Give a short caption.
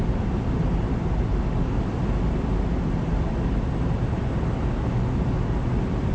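Semi-truck's diesel engine running steadily at cruising speed with tyre and road noise, heard from inside the cab.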